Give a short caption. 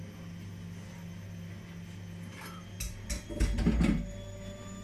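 Steady low hum.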